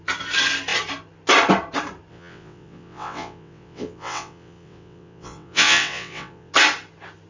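Kitchen things clattering and knocking as they are handled and dropped: a scrape near the start, then a string of sharp hits, the loudest about one and a half seconds in and again near the end.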